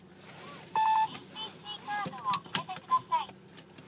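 Pioneer Cybernavi car navigation unit powering up: one loud steady beep about a second in, followed by a run of short gliding tones and clicks as the unit boots.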